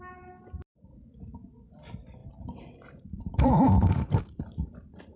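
A brief, loud, wordless human vocal sound about three and a half seconds in, over low rustling and handling noise from a phone carried while walking.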